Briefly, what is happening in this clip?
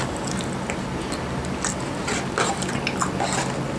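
A person chewing and eating, with small irregular clicks and mouth noises.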